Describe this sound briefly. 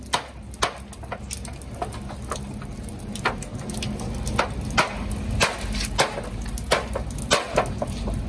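A knife chopping and slicing into a whole river catfish laid on a plastic sheet: a long series of irregular knocks and short cutting strokes, over a steady low hum.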